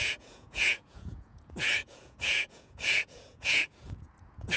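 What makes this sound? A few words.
breathing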